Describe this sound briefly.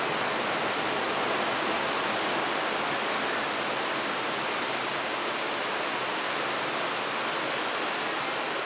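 Ocean surf breaking and washing over a lava-rock shoreline, a steady rushing noise of waves.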